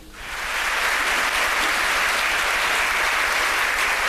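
A large audience applauding, swelling in over the first second and then holding steady.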